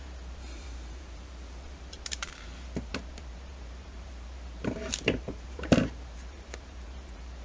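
Small wire cutters snipping component leads: a few light snips around one and a half to two and a half seconds in, then a quick cluster of sharper snips about four and a half to five and a half seconds in, the last one the loudest. A steady low hum runs underneath.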